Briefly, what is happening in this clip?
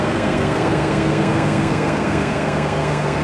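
Dodge pickup truck driving slowly on a dirt road, heard from inside the cab: a steady engine hum with tyre and road noise.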